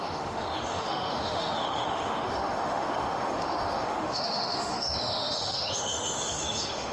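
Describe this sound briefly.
Outdoor nature ambience: several birds chirping and singing short trills over a steady rushing hiss.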